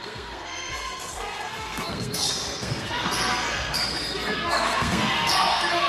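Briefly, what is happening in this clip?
Live gym sound of a basketball game: a ball bouncing on the hardwood court, with indistinct voices of spectators and players echoing in the large hall.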